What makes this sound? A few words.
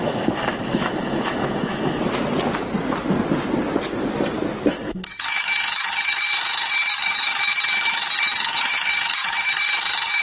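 alarm clock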